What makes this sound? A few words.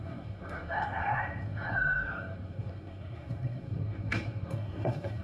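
rooster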